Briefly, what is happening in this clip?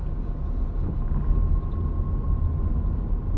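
Car driving slowly through a multi-storey car park, heard from inside the cabin.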